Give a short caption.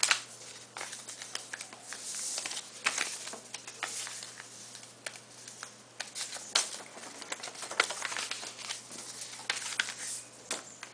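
A printed sheet of paper being folded by hand into a paper airplane: rustling and crinkling, with sharp scrapes as fingers run along and crease the folds against a desk. A steady low hum runs underneath.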